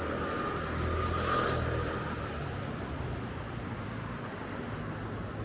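Steady city road-traffic rumble, with one vehicle passing closer and loudest about one and a half seconds in.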